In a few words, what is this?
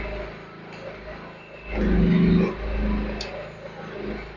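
excavator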